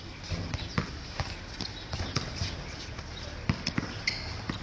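Basketball bouncing on an outdoor hard court during a pickup game: irregular dribbles and thuds, several a second at times and spaced out at others.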